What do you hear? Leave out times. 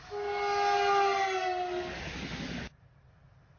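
Croatian Railways (HŽ) train horns in a string of short clips.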